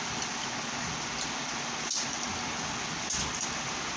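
A person eating with her fingers: a few short, sharp clicks of chewing and food handling, the loudest about two seconds in and three more near the end, over a steady background hiss.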